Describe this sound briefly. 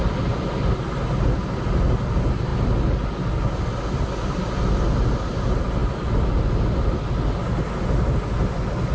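Semi truck on the move on a snow-covered highway: a steady drone of the diesel engine and tyre and road noise, heard from inside the cab.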